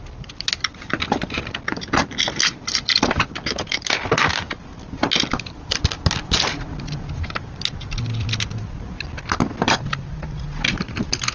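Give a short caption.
Handling noise from a guitar effects pedal being reassembled by hand: irregular clicks, taps and small metallic rattles as wires, circuit board and parts are pushed into the metal enclosure.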